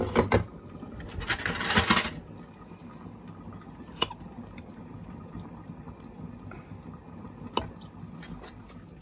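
A metal fork clinking and scraping against a bowl: a rough scrape about one and a half seconds in, then a few sharp single clinks a few seconds apart.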